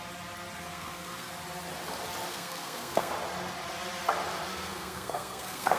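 DJI Phantom quadcopter's propellers whining steadily as it flies low, growing louder and hissier as it comes close. Four sharp knocks in the second half as it strikes broken styrofoam and cardboard on the floor; the last knock is the loudest.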